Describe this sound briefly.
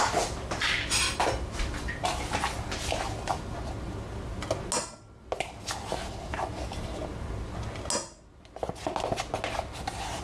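Metal wire whisk clinking and scraping against the sides and bottom of a stainless-steel saucepan while stirring melted butter and sugar, with cocoa powder being mixed in. The clinks are irregular and keep going, broken by three brief silences.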